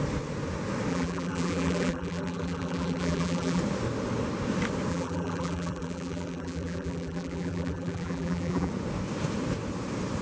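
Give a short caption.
Ocean surf breaking steadily, with wind buffeting the microphone.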